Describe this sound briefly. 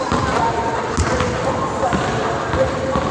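Basketball bouncing on a hardwood court in a large empty arena: about five sharp, spaced-out thuds that echo in the hall.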